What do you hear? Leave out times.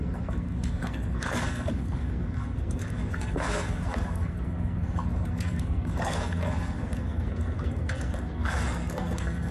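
Pool water sloshing and splashing as a person squats down into it and rises again.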